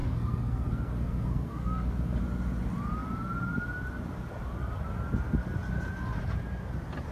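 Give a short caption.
Low, steady engine rumble from the snow-plowing machinery.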